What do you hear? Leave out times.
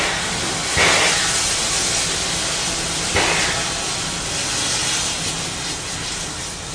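Steam locomotive venting steam.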